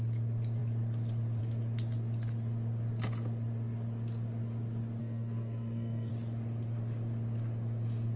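A person eating a cordon bleu burger: short biting and chewing clicks, with a sharp click about three seconds in, over a loud, steady low hum.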